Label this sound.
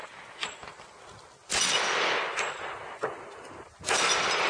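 pistol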